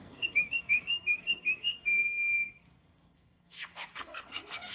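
Person whistling a quick two-note call to a dog, the two pitches alternating several times and ending on one longer held note. After a short pause comes a fast run of sharp clicks.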